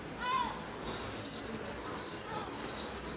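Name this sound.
gull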